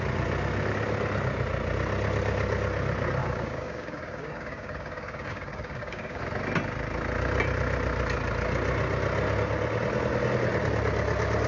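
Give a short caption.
Old dump truck engine revving under load as the truck pulls up onto a gravel pile.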